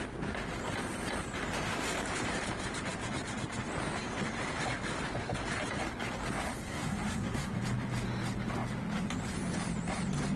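Dry paper kitchen towel rubbing and crinkling against a small copper-plated 3D-printed figure as it is buffed by hand, with many small crackles. The towel carries no polish; the rubbing is brightening the fresh copper plating.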